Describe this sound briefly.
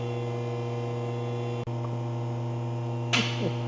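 Steady electrical mains hum.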